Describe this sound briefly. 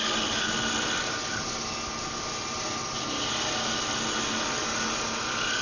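Wood lathe running, with a chisel shaving a thin spindle finial in short cutting passes: an intermittent hiss of wood being cut over the steady hum of the lathe.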